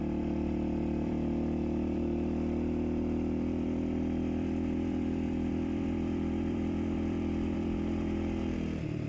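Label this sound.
dirt bike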